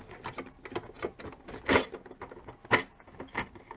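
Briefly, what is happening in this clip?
Cardboard toy box with a plastic window being handled and turned over: scattered taps, knocks and rustling.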